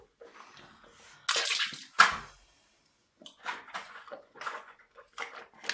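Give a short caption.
A child rinsing his mouth with water from a cup and spitting into a bathroom washbasin, in a series of short wet bursts with pauses between them.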